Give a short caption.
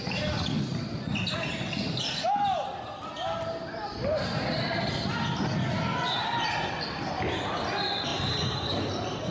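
Basketball dribbling and bouncing on a gym's hardwood court, mixed with shouting voices of players and spectators, echoing in a large hall.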